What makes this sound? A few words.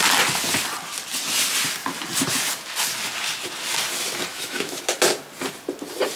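plastic bag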